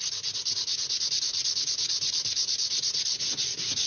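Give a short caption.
Fast back-and-forth rubbing on a wet diamond sharpening plate.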